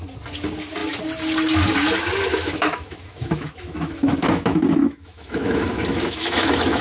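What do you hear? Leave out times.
Water splashing as it is poured from a plastic dipper into a basin of clams and the clams are rinsed by hand, in several pours, with sharp clicks of shells knocking together in between.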